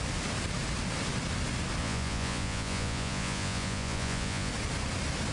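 Wide waterfall in flood, heavy muddy water pouring over a broad ledge into a churning pool: a steady, unbroken rush of falling water with a deep low rumble beneath it.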